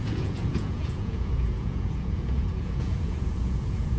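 Steady low rumble of a bus interior on the move, with a few faint rattling clicks about half a second to half a second in.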